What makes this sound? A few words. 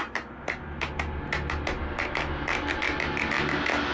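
clicks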